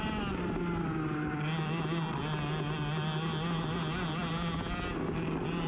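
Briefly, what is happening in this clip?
Racing kart engine at full throttle around the track. Its pitch climbs steadily along each straight.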